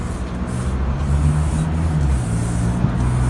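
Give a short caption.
Aerosol spray paint can hissing in a run of short bursts as paint is sprayed onto a wall.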